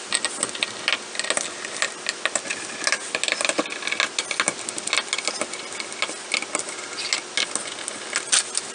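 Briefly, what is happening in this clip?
Small metal tools clicking and clinking on the metal housing of a Soviet aircraft Mach meter as its screws and air-inlet nuts are loosened: an irregular run of sharp metallic clicks.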